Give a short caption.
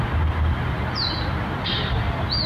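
Small birds chirping.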